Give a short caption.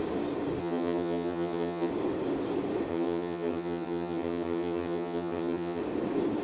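R68A New York subway car running at speed through a tunnel, heard from inside: a steady rumble of wheels on rail, with a few faint sharp ticks.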